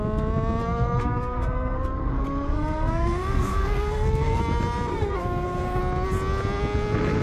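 BMW G 310 R single-cylinder engine accelerating hard at road speed, its pitch rising steadily. About five seconds in it drops as the rider shifts from fifth to sixth gear, then climbs again, over steady wind and road rush.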